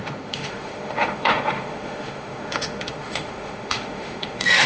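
Small clicks and taps of handling a cordless drill and a loose drill bit, as the bit is fitted into the drill's chuck and the chuck is turned by hand. There is a short, slightly louder burst of noise near the end.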